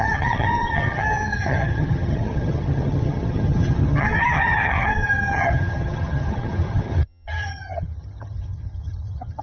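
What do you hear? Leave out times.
Gamefowl roosters crowing.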